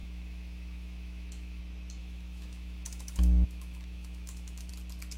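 Computer keyboard typing, a quick run of keystrokes in the second half after a few scattered clicks, over a faint steady electrical hum. A short low thump about three and a half seconds in is the loudest sound.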